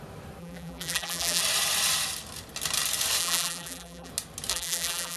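A cat eating dry kibble from the plastic bowl of a gravity food feeder: the kibble clatters and crunches in two longer spells, with scattered clicks between.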